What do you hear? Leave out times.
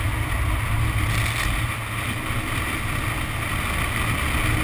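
Wind buffeting the car-mounted camera's microphone, over the steady hiss of tyres throwing spray off a flooded track, with the Nissan 370Z's V6 running underneath.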